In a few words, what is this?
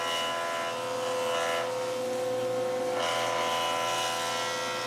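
jointer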